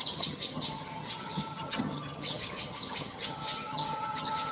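A small bird chirping: short, high, falling notes about twice a second, with a pause in the middle of the run.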